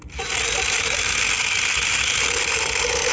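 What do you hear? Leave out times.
Battery-powered toy revolver running.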